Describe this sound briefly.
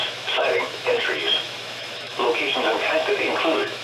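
Automated NOAA Weather Radio voice reading a severe thunderstorm warning over a weather radio's small speaker, thin and cut off in the highs.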